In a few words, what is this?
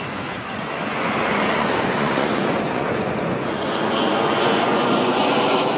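engine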